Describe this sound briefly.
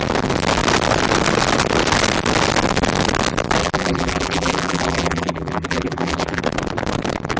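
Ride in an outboard-powered motorboat running at speed: a loud, steady rush of wind on the microphone and water, with the engine underneath.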